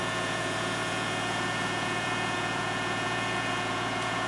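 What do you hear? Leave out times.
Kubota L3301 HST tractor's three-cylinder diesel engine running steadily under load as the tractor backs up and drags a fallen tree out on straps.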